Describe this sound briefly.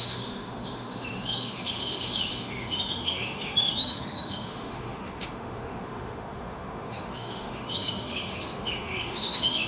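Small songbirds chirping and singing in many short calls over a steady low background hum.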